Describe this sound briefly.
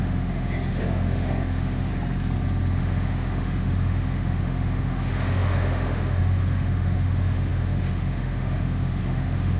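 Boat engine idling with a steady low hum.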